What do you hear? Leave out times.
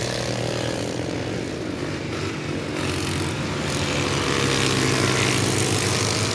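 Go-kart engines running as karts lap the track, their pitch rising and falling as they slow and speed up.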